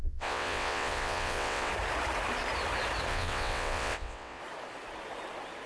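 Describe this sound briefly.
A clear, shallow river heard underwater: a low rumble with irregular soft thumps.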